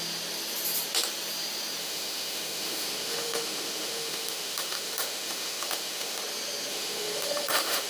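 Scattered small clicks and taps of a precision screwdriver tip and small metal parts against an iPhone 5's metal shielding plate and frame, over a quiet room; the sharpest click comes about a second in.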